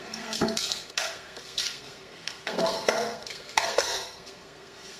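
A small workbench shelf being lifted out from beneath the bench: a handful of separate sharp knocks and clatters as it is handled free.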